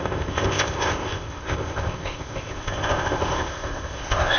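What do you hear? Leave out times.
Motorcycle engine running at low road speed, with tyre and road noise and other traffic passing close by.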